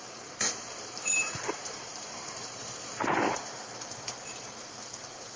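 A few sharp knocks and a short metallic clink from cookware being handled, the loudest knock about three seconds in, over a faint steady hiss.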